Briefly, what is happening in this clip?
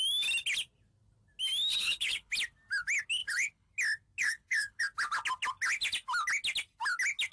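White-rumped shama (murai batu) singing.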